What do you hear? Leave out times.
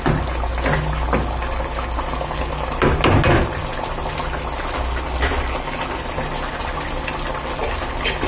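Thai green curry in coconut milk simmering in a non-stick pan.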